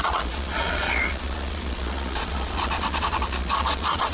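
Graphite pencil sketching on paper: faint, quick scratchy strokes in two runs, a short one at the start and a longer one from about two seconds in.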